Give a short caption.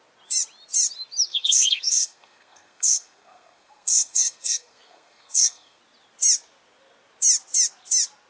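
Double-collared seedeater fledgling calling over and over with short, high, downward-sweeping notes.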